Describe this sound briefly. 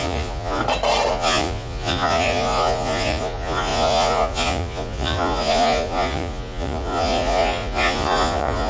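Metal spatula stirring and scraping around an aluminium pot of ghee and melting jaggery, with irregular scrapes and taps of metal on metal.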